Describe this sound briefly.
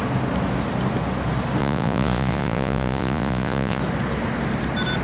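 Steady low rumble of distant vehicles.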